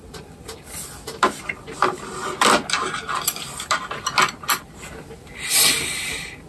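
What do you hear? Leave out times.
Scattered light clicks, taps and knocks of tableware and small objects handled on a table.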